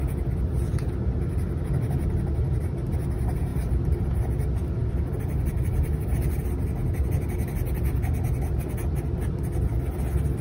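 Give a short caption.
Green colored pencil scribbling on sketchbook paper, a steady soft scratching as small tree shapes are filled in along a distant tree line.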